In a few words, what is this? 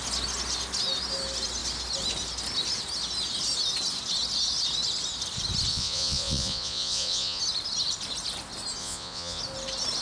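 siskin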